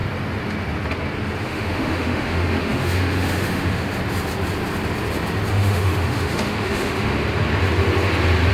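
Steady rumble of road traffic, swelling now and then as vehicles pass.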